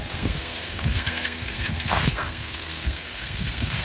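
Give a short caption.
Hose spray hissing steadily onto wet concrete while a dog snarls and barks in short snaps as it bites at the stream of water.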